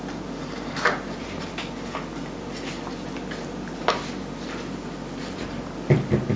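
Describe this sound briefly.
Hands handling a paper card on a tabletop: a few separate soft knocks over a steady low room hum.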